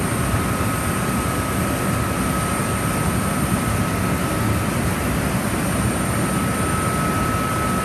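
EF65 electric locomotive's cooling blowers running through its side louvers: a steady, even rush of air with a thin constant whine over it.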